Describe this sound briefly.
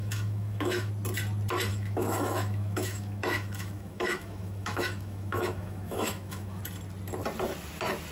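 Metal fork tapping and scraping against a frying pan while stirring and mashing soaked crushed masala wafers: a run of light irregular clicks.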